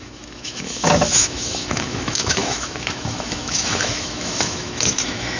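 Light clicks and knocks of a removed dishwasher drain solenoid and its plastic and metal parts being handled by hand, a few scattered taps, the loudest about a second in and again about five seconds in.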